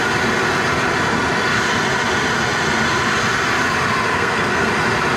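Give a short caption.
Hand-held gas torch burning steadily with a constant rushing hiss as its blue flame heats a rusted fitting.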